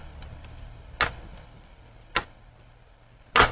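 Knitting needles clicking against each other as stitches are worked: three sharp clicks a little over a second apart.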